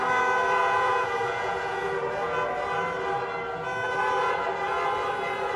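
Many car horns honking together in a street celebration, long overlapping blasts held without a break, with a cheering crowd.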